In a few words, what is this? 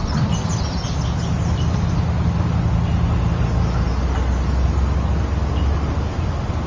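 woodpecker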